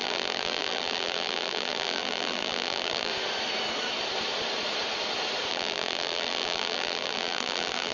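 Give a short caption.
Portable jobsite table saw running and ripping thin wood strips, a steady loud whine.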